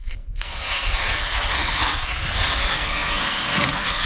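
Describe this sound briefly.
Power ice auger boring a hole through pond ice.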